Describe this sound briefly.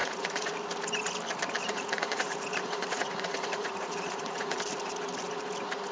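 Ultrasonic dental scaler buzzing and hissing against tartar-covered dog teeth, with a fine rapid crackle as the calculus breaks away. A steady low tone runs underneath, and the level rises and falls as the tip moves.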